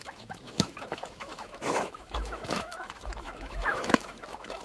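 Chickens clucking around a pig, with scattered sharp clicks and crunches as the pig roots and chews at split coconut halves.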